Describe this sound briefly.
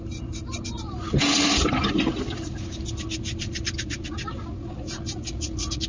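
Double-edge safety razor with a fresh Personna Platinum blade scraping through stubble on a lathered scalp: a quick, fine crackle of hairs being cut.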